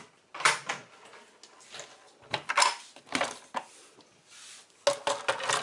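A Spellbinders BetterPress letterpress press and its platen being handled and slid into place, giving a string of short plastic knocks, clunks and scrapes with brief pauses between them.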